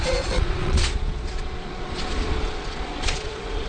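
John Deere combine running with a steady hum, under heavy wind buffeting on the microphone, with a single knock about a second in.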